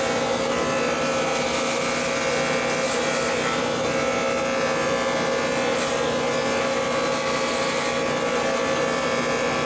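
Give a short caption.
Corded electric hair clippers buzzing steadily.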